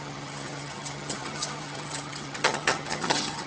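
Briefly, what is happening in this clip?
Steady low hum of a vending machine, with a few short clacks and knocks as a hand pushes through the swinging pick-up flap and lifts out a cup of instant noodles.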